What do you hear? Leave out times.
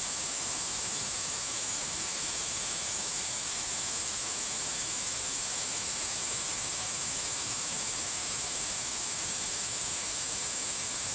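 Corded electric drill running steadily with an engine valve chucked in it, 80-grit sandpaper held against the spinning valve to clean the carbon off. It makes a loud, even high hiss with a faint motor whine under it.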